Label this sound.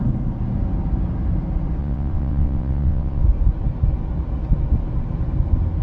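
car interior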